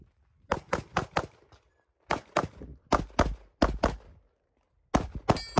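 Staccato P pistol fired in rapid strings, shots coming in quick pairs and short bursts with brief pauses between positions, about fifteen in all. A short metallic ring sounds near the end.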